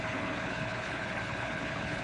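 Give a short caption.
Vehicle engine idling steadily.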